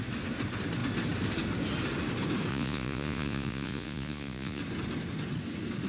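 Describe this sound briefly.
Model train running along its track: a steady low rumble with light clicking of the wheels over the rails.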